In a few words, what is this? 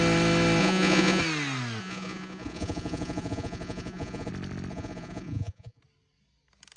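brush cutter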